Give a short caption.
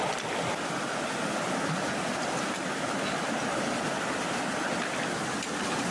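Shallow stream running steadily over rocks, with a few faint ticks over the water sound.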